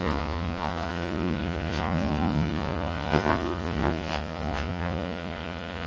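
Boat engine running steadily with a low hum and water noise, with a few sharp clicks or knocks in the middle, the loudest about three seconds in.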